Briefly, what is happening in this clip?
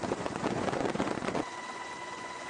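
Helicopter running steadily, a constant engine and rotor noise with a high steady whine.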